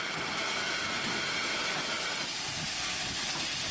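Steady hiss of steam from a GWR 64XX-class pannier tank steam locomotive, with a faint high whistling tone in it that stops about two and a half seconds in.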